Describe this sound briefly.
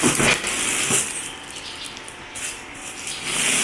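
Packaging being cut and pulled open by hand: irregular crinkling and rustling with scattered sharp clicks.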